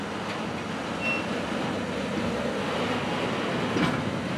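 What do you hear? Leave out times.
Freight train of loaded bogie hopper wagons rolling past, the wheels clacking over rail joints. The rumble and clacking grow steadily louder.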